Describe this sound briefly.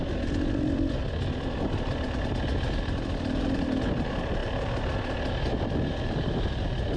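Dirt bike engine running as the bike is ridden along a trail, heard close up from on the bike.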